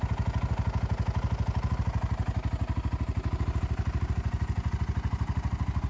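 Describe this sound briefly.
2008 Honda TRX700XX's single-cylinder four-stroke engine, big-bored to 727cc with a Hot Cams stage 2 camshaft and a Barker's full performance exhaust, idling steadily just after a cold first start.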